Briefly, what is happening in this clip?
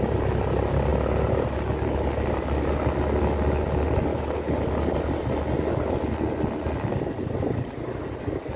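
Honda BeAT Street 110cc scooter's single-cylinder engine running steadily under way, heard from a phone mounted on the scooter, with road noise; the engine note rises and falls with the throttle.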